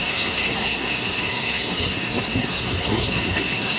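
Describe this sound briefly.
Rice milling machine running steadily: an even mechanical drone with a high hissing whine.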